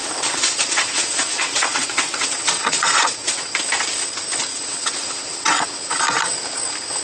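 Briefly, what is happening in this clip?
Irregular small crackles and ticks of dry twigs and leaves being disturbed.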